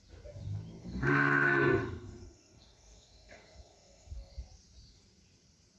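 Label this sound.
cow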